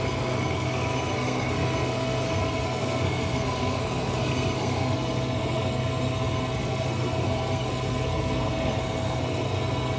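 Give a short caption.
2019 Okuma Genos L3000-E CNC lathe running, its spindle turning a metal bar with a steady hum while the turret's tool cuts.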